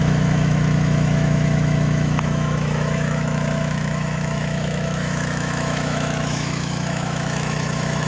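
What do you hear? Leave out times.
The RI 740 power weeder's 9 HP single-cylinder, four-stroke, air-cooled petrol engine runs steadily under load while its rotary tines work the soil.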